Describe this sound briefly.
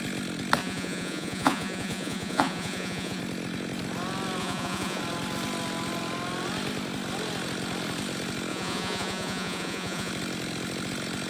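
Chainsaw idling.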